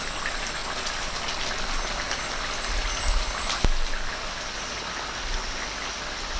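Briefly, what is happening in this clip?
Egg curry simmering in an iron kadai over a wood fire, a steady bubbling hiss.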